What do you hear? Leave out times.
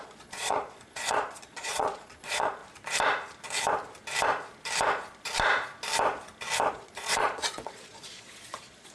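Chef's knife cutting peeled ginger on an end-grain wooden cutting board.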